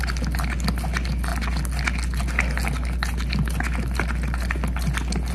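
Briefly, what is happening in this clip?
Young boxer dog licking peanut butter off a paper plate: a steady run of wet licks and mouth smacks.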